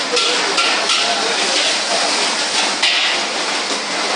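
Metal spatula clanking against a wok as char koay teow is stir-fried: several sharp strikes, three in the first second or so and another about three seconds in, over a steady hiss.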